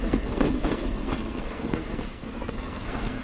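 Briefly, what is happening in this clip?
Yeti Ripmo full-suspension mountain bike descending dry, loose dirt singletrack at speed. The tyres roll over the dirt under a steady rush of wind on the microphone, with frequent rattles and clacks from the bike over bumps.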